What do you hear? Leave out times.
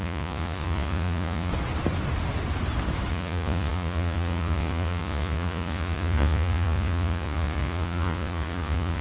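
Steady rain falling, an even continuous hiss with a low rumble underneath.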